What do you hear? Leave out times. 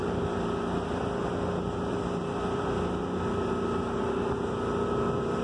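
Motorboat running at speed: a steady engine drone over the rush of its wake.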